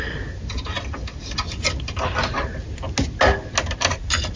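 Light clicks and taps of metal and plastic as a PCIe Wi-Fi card's bracket and the computer case's card-retention latch are handled, with one sharper click about three and a half seconds in.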